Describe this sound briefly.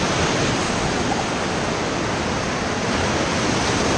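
Steady, loud rush of whitewater rapids churning around an inflatable raft as it runs through them.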